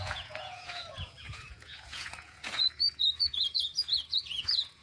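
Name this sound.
grosbeak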